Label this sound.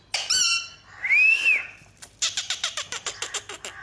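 parakeet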